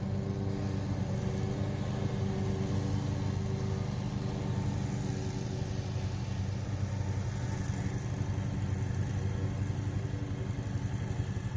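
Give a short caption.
Small gasoline engine running steadily at an even pitch, with a few slight swells in level: the drone of mowing, with a zero-turn riding mower cutting grass.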